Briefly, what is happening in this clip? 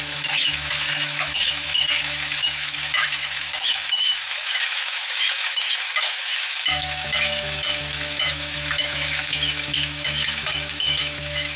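Tofu cubes frying in oil in a non-stick pan, sizzling steadily while being stirred with a silicone spatula.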